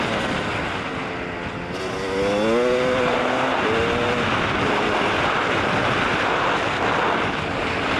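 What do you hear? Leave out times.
Dirt bike engine under hard throttle while riding, the revs climbing and dropping repeatedly as it goes through the gears.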